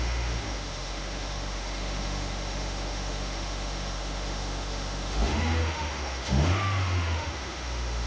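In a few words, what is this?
car engine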